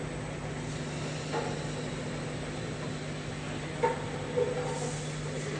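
Automatic bottle-filling line running with a steady machine hum, broken by a few short knocks of bottles and machine parts and a brief hiss about four and a half seconds in.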